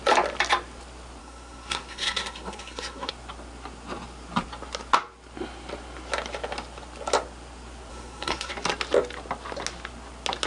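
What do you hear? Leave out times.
Server memory modules being handled and pressed into a Dell PowerEdge T320's DIMM slots: scattered plastic clicks and snaps of the slot latches, with crinkling of anti-static bags between them.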